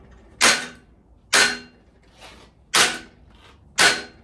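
A red mallet striking 16-gauge sheet steel clamped in an angle-iron bending brake: four sharp blows about a second apart and a faint tap between the second and third, each with a short metallic ring. The panel is being hammered over the brake edge to bend it.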